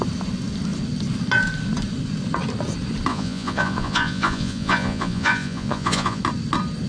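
Wooden spoon stirring diced potatoes frying in a stainless steel skillet, over steady sizzling. The spoon knocks sharply against the pan many times, mostly in the middle, and each knock rings briefly.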